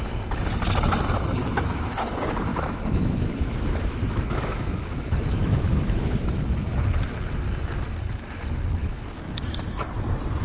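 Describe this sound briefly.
Wind rushing over the microphone of a moving mountain bike, mixed with the rolling of its knobby Maxxis tyres on a dirt trail and frequent short knocks and rattles as the bike goes over bumps.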